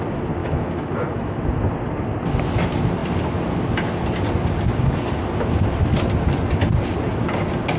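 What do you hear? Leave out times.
Scattered light knocks and scrapes from a raccoon clawing at the lids of plastic wheeled garbage carts.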